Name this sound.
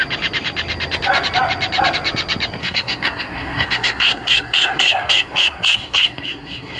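kingfisher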